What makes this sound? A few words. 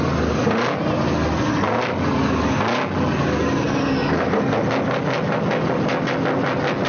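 truck engine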